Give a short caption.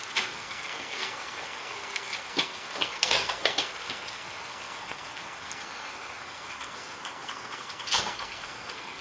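HO scale model train running on the layout: a steady rolling hiss of wheels on the track with scattered clicks.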